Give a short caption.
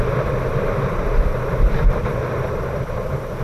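Steady rush of riding wind on a bicycle-mounted camera.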